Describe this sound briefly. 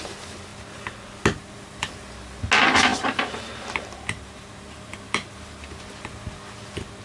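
Handling noise from the plastic battery-cover housing of a Garmin eTrex GPS being moved and worked by hand.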